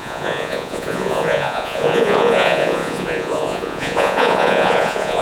Soundscapes > Urban
Irish Pub
A small pub in Irland